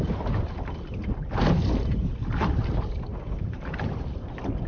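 Wind buffeting the microphone aboard a sailboat under way, over a constant deep rumble, with irregular rushing surges of wind and water. The strongest surge comes about one and a half seconds in.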